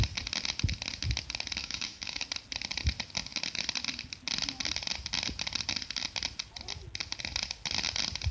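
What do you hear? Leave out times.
Ground fountain firework spraying sparks.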